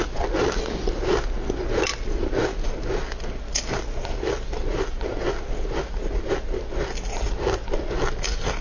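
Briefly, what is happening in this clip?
Close-miked biting and chewing of a soft, green powder-coated dessert: continuous wet chewing with many small clicks and smacks.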